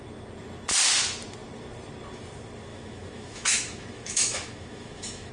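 A single sharp shot from a Benjamin Prowler .177 gas-piston break-barrel air rifle, dying away over about half a second. Two fainter sharp clicks follow a few seconds later.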